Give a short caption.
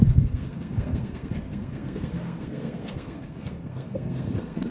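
Paintbrush scrubbing and dabbing paint onto a rough plastered wall in short, irregular scratchy strokes.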